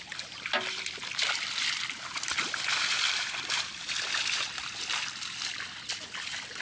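Bare feet splashing through shallow floodwater as someone wades and runs, with water sloshing and a steady run of small splashes.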